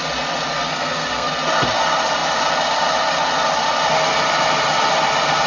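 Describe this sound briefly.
Mini metal lathe running while a turning tool cuts an ebonite rod down in diameter.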